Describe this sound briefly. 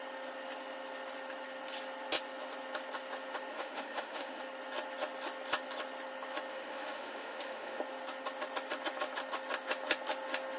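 Kitchen knife slicing red onions on a bamboo cutting board, each cut ending in a sharp tap of the blade on the board.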